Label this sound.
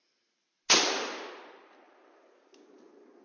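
rifle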